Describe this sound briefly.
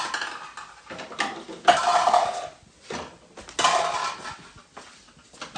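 Toy dishes and pretend food clattering and clinking as a child handles them, in a string of irregular bursts.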